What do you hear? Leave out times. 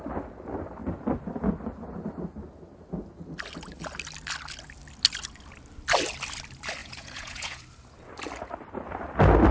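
Thunder rumbling and crackling.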